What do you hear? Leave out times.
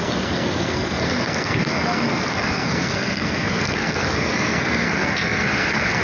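Burning street lamp pole shooting a tall jet of flame and sparks: a steady hiss and crackle, with a few sharp pops.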